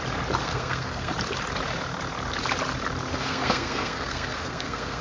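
Water lapping against a kayak's plastic hull, with a faint steady low hum and a few light ticks.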